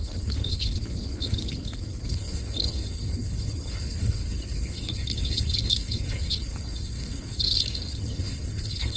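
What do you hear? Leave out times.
Insects chirping in short, scattered bursts over a steady low rumble.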